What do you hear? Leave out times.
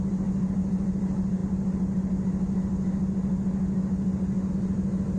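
Twin ALCO WDM-3A diesel locomotives running at close range, their 16-cylinder ALCO 251 engines making a loud, steady rumble with an unbroken low drone.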